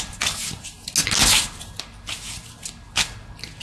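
A deck of tarot cards being shuffled by hand in an overhand shuffle: soft, scattered card slaps and rustles, the loudest cluster about a second in and a few more near the end.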